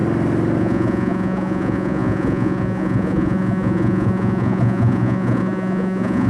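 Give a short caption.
Ride-on cubicle cleaner running steadily as it works along the cow cubicle beds: an even, unbroken motor drone with a scraping, rushing noise over it.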